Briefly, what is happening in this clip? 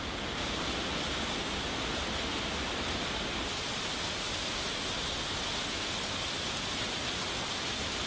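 Heavy tropical downpour, a steady hiss of rain pouring down.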